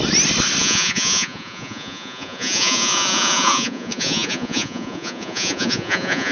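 Cordless drill boring holes with a twist bit through a wooden slat: two runs of the motor about a second long each, its whine rising in pitch as it speeds up. Light clicks and knocks of handling the drill and wood follow in the second half.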